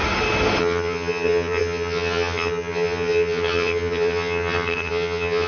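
Steady electrical or mechanical hum: one held mid-pitched tone with fainter higher tones over a low hiss, swelling slightly a couple of times.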